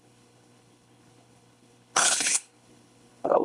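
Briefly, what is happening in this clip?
Ghost-hunting spirit-box app playing through a small JBL Bluetooth speaker.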